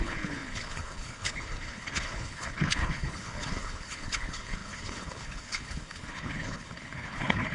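Cross-country skis swishing over snow, with ski poles planted in a rough rhythm that gives sharp clicks every second or so, over a low rumble of wind on the microphone.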